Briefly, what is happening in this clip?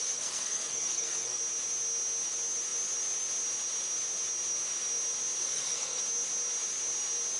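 Twin gas-turbine engines of a turbine-powered offshore powerboat spooling up.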